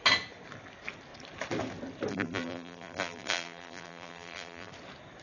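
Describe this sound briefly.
A spoon stirring trida pasta squares in a pot of broth, wet and sloshing in several stretches.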